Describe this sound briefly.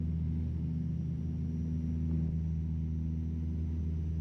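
Steady drone of an ATR 72-200's turboprop engines and propellers heard from inside the passenger cabin during the landing approach: a loud, even low hum made of several held tones, with a faint high whine above it.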